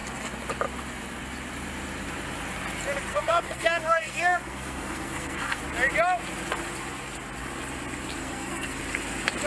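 Jeep Wrangler Willys crawling slowly over rough, overgrown ground, its engine running at low revs with a steady low hum. A voice calls out briefly twice, about three and a half and six seconds in.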